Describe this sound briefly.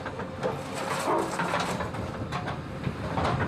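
JCB 3DX Plus backhoe loader's diesel engine running under load while its hydraulic arm works the bucket into soil and rubble around an iron pole, with a steady whine and frequent irregular clanks, scrapes and crunches of the bucket against earth, stones and metal.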